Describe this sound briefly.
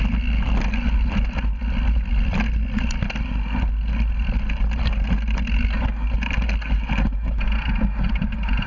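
Yeti full-suspension mountain bike rolling fast over a rocky dirt trail: the knobby rear tyre crunching over rock and gravel, the bike rattling and clattering over the bumps, under a constant wind rumble on the bike-mounted camera.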